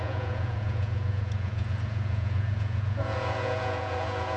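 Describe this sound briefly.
Freight locomotive air horn sounding a series of long and short blasts for a grade crossing over a steady diesel rumble.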